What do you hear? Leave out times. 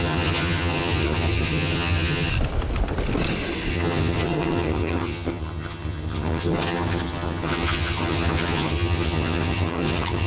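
Mountain bike descending a dirt trail, heard from a camera on the bike: wind buffeting the microphone, tyres rolling over dirt, and the bike rattling and clicking over the bumps.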